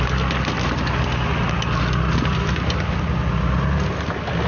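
Nissan Patrol GR 4x4 engine running steadily at low speed, with sharp cracks and snaps of twigs and branches breaking under the tyres.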